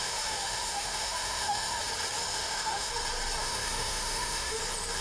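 Heavy rain falling: a steady, dense hiss. A faint low engine hum comes in near the end.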